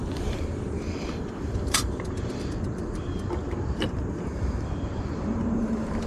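A hooked catfish being handled and unhooked by hand: a few small clicks and one sharp click about two seconds in, over a steady low rumble.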